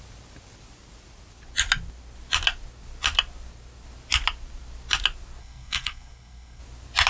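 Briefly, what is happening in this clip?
A USB-C cable being plugged into a mechanical keyboard with a few clicks and knocks.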